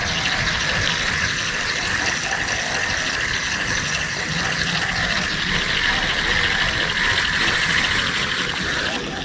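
Spinning reel being cranked to retrieve fishing line, its gears giving a fast, even whirring tick. A steady high-pitched drone runs underneath.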